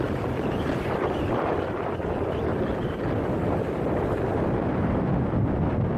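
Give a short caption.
Wind rushing over the microphone of a moving motor scooter: a loud, steady roar of wind and road noise.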